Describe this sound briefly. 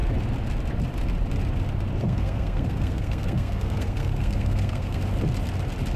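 Steady low rumble of road and engine noise inside the cabin of a 2007 Lexus LX 470 driving on a wet highway in rain, its Michelin Defender tyres on wet pavement. Rain and windshield wipers on the glass add a faint hiss.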